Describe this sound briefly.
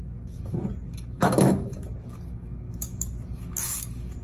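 Scattered metallic clicks, clinks and knocks of hand tools and caster hardware being handled and set down on a wooden table while a wheel lock is fitted to a caster, its axle turned with a wrench. The knocks come singly and irregularly, a few of them loud.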